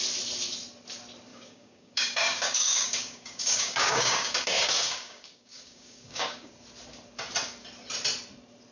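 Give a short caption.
Plates, pans and cutlery clattering as cooked food is dished up.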